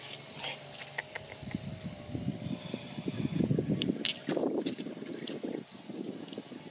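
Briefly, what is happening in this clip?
Fingers scraping and picking at waterlogged clay, with sharp clicks, wet squelching and dribbling water.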